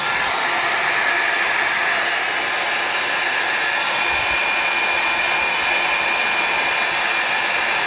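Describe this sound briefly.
Handheld hot-air tool blowing on wet alcohol ink. It runs as a steady whooshing hiss whose tone and loudness shift briefly a few times as it is moved about over the paper.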